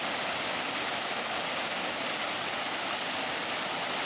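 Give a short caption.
Loud, steady rush of a swollen mountain river running in whitewater rapids over rocks, close by, high with spring snowmelt.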